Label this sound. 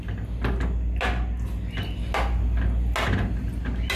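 ladle and pot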